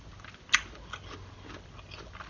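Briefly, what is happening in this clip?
A mouthful of lettuce salad with ranch dressing being chewed with the mouth closed.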